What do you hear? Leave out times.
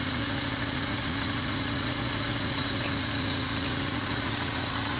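Kawasaki ZZR1200's inline-four engine idling steadily through a Muzzy single-can aftermarket exhaust.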